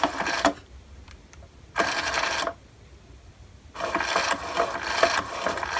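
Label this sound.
cat toy motor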